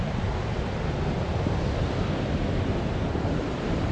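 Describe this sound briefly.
Steady, even rushing noise with no distinct events, heaviest in the low end: outdoor air and water noise on the trail.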